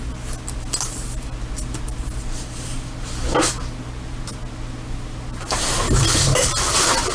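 A trading card and hard plastic card holders being handled: faint light clicks, one sharper click about three and a half seconds in, and a rustling slide of plastic around five and a half to six and a half seconds in.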